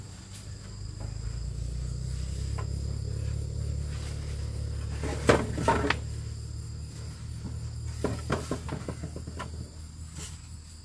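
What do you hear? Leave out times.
Steady high insect chirring over a low hum, with a few sharp knocks.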